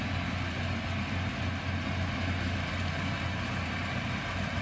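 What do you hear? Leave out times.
Yanmar AW70V rice combine harvester's diesel engine running steadily while the machine harvests.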